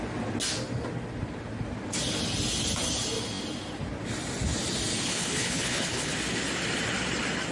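Pneumatic plastic spin welding machine running a weld cycle on an RO filter housing cap: a sharp click about half a second in, then a steady hiss from about two seconds in, briefly broken, as the clamp closes and the spindle presses and spins the cap onto the housing. The hiss stops about two seconds before the end, followed by a sharp burst of released air.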